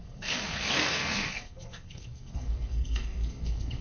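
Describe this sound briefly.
Buildskill BED1100 300 W corded electric drill, fitted with a screwdriver bit, driving a screw through a metal hook rack into a wall.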